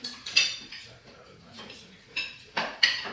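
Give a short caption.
Plates and cutlery clinking at a dining table.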